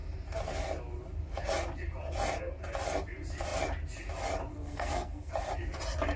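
Kitchen knife slicing a yellow cucumber into thin pieces on a wooden cutting board: a steady run of cutting strokes, roughly one every two-thirds of a second.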